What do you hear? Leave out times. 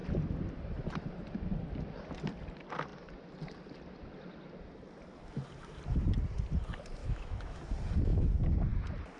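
Wind rumbling on a body-worn camera's microphone, heaviest in a few surges, with scattered handling knocks and clicks as a fish is played on a float rod and spinning reel and lifted in a landing net.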